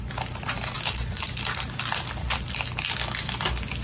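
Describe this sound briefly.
Plastic bag and paper wrapping crinkling and crackling in irregular bursts as hands work a plant loose from its taped-up nursery pot.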